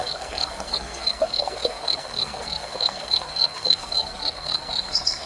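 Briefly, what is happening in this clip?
Outdoor ambience.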